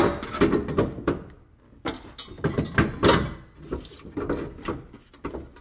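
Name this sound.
car bumper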